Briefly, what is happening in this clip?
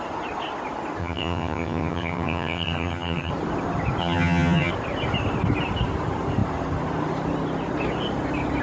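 Small birds chirping in many short, high notes throughout, over outdoor background noise.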